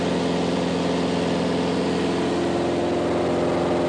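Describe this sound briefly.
Mooney M20J's four-cylinder Lycoming engine and propeller droning steadily in flight, heard from inside the cabin.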